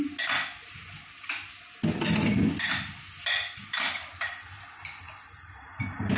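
Dishes and utensils clinking and knocking as they are handled and washed in a kitchen sink. There are sharp clinks about once a second, with a short rattling clatter around two seconds in and again near the end.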